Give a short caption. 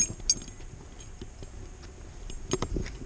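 Metal ID tags on a dog's collar clinking and jingling irregularly as the dog walks, over low bumping and rubbing of the camera strapped to the collar.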